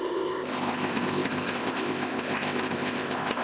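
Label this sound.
steam whistle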